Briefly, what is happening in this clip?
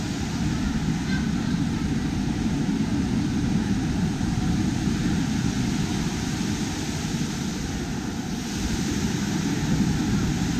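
Steady ambient din of a shopping mall: a continuous low rumble with a hiss over it and no single voice standing out.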